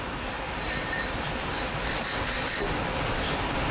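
A scrubber rubbing inside a drinking glass: a few faint, brief scraping sounds about two to three seconds in, over quiet room tone.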